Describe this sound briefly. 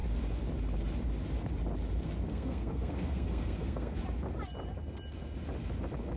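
Historic 1926 tram car running through a concrete tunnel, a heavy low rumble of wheels on rails.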